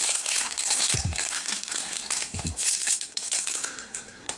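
Foil wrapper of a Panini Adrenalyn XL trading-card pack crinkling and crackling as it is pulled open by hand. The crackle thins out after about three seconds, with two short dull bumps along the way.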